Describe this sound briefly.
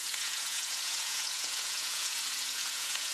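Masala-coated kingfish pieces sizzling steadily as they shallow-fry in hot oil in a nonstick pan, with a few faint clicks along the way.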